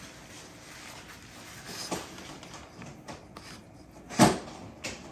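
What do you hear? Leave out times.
Bully puppies playing: a few sudden knocks and scuffles.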